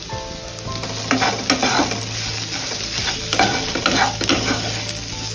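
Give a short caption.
Spatula stirring and scraping spiced potatoes frying in a nonstick pan.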